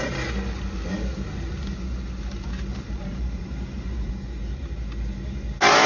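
Modified 2015 Audi S5's supercharged 3.0 V6 idling, heard from inside the cabin as a steady low drone. Near the end it cuts sharply to louder, brighter car noise out on the drag strip.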